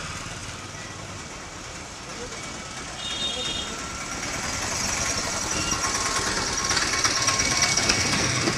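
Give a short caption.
Street traffic: several short vehicle horn toots.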